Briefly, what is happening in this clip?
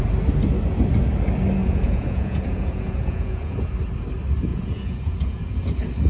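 Electric multiple-unit passenger train running past at close range.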